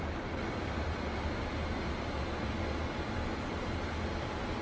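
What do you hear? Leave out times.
Steady ambient hum inside a parked Boeing 787's flight deck.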